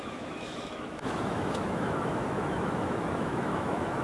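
Open-air seaside ambience: a steady rush of wind and sea noise that jumps louder about a second in, with faint bird calls before that.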